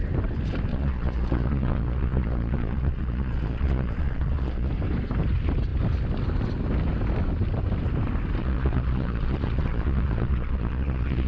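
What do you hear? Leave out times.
Wind buffeting the microphone during a fast mountain-bike descent, a steady loud rush, with the tyres crunching over loose gravel and many small clicks and rattles from the bike on the rough track.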